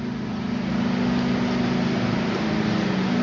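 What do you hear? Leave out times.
A steady low mechanical hum, like a running motor or engine, with scattered sharp knocks and clicks over it, about eight in all.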